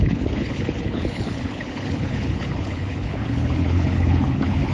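Low, steady rumble of a motorboat engine running slowly. It eases a little about two seconds in, then builds again.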